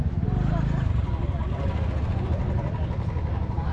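Busy street sound: a motor scooter's engine passing close, loudest in the first second or so, with people talking around it.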